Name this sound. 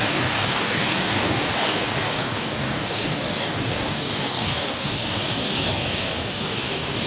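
waterfall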